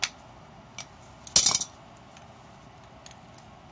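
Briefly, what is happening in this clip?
Pliers and metal parts clicking and clinking against a 10MT starter's armature shaft and pinion drive while a retaining ring is worked toward snapping into place: a few sharp clicks.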